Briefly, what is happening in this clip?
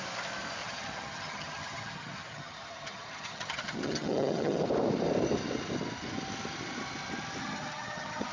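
Fendt 720 Vario tractor's engine running under load, its pitch drifting up and down. Three louder rushing swells come through.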